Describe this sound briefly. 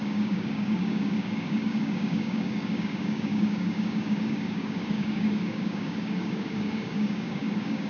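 Steady cabin hum inside a Boeing 777-300ER while it taxis, its GE90-115B engines at idle.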